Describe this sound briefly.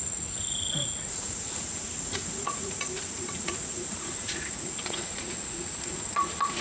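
Steady, high-pitched drone of forest insects.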